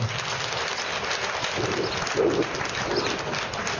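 A crowd applauding steadily, with a brief voice heard about halfway through.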